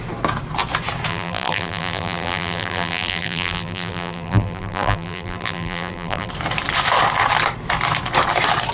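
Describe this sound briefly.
A sealed cardboard box of trading cards is torn open and its foil card packs are ripped and crinkled open.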